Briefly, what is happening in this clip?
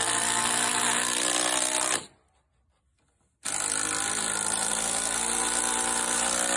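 Makita XGT 40V cordless impact driver driving GRK RSS structural screws into a timber beam.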